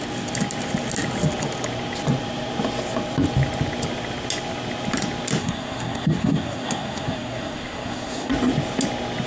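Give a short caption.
Irregular small clicks and ticks of steel needle-nose pliers gripping, rocking and twisting electrolytic capacitors off a circuit board, over a faint steady hum.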